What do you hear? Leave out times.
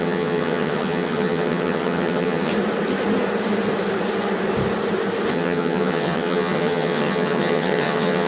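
Honeybee colony humming steadily from a strong, crowded hive opened for inspection, its frames thick with bees.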